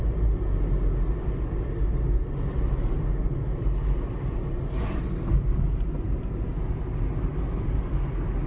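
Road and engine noise inside a moving car's cabin: a steady low rumble, with one brief click about five seconds in.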